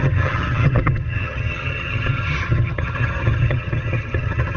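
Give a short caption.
Yamaha DT175's single-cylinder two-stroke engine running while riding, its pitch rising and falling again and again with throttle and gear changes.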